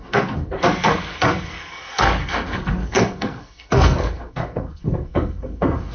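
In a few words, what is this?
climbing wall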